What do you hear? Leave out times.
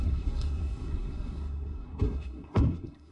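Low road rumble inside a moving car.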